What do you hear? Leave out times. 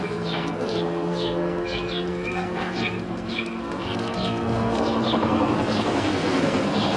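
Small birds chirping repeatedly in short, high notes throughout.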